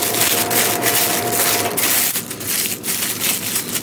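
Press'n Seal plastic wrap crinkling and rustling as it is laid over a foil pie tin and pressed down onto it. The rustling is busiest for about the first two seconds, then thins to lighter, scattered rustles.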